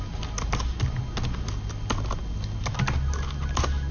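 Typing on a computer keyboard: irregular key clicks, with one sharper click near the end, over a steady low hum.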